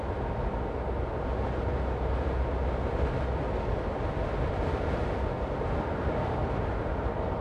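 Steady road noise of a car driving along: an even rumble of tyres and engine with no sudden events.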